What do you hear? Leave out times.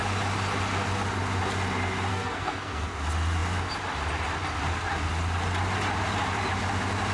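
Komatsu crawler bulldozer's diesel engine running steadily as the dozer pushes dirt and rock. Its low drone shifts in pitch a few times.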